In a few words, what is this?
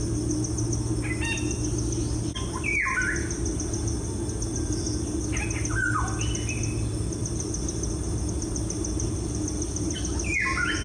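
birds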